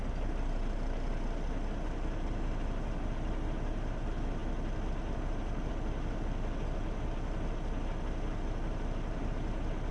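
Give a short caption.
Semi-truck's diesel engine running with a steady low rumble, heard from inside the cab.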